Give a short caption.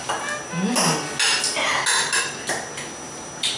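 Metal fork and spoon clinking against a ceramic salad bowl as a salad is tossed.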